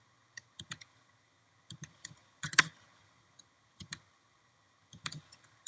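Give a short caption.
Computer mouse buttons and keyboard keys clicking.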